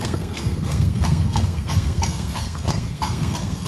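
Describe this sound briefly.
Carriage horse's hooves clip-clopping steadily on cobblestones as it pulls the carriage at a walk, over a low rumble of the carriage wheels on the cobbles.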